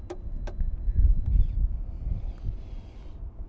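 LEGO Technic plastic body panels clicking into place twice as the rear clamshell is pressed back on. Underneath runs an uneven low rumble of wind on the microphone.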